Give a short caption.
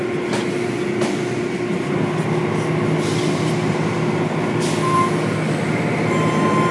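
Automatic car wash tunnel running: wash brushes and cloth curtains swishing over a car amid spraying water, over a steady motor hum.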